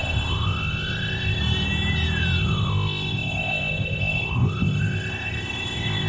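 A siren wailing slowly, each cycle rising over about two seconds and falling over about two seconds, over the steady low rumble of a convoy of motorcycle and vehicle engines.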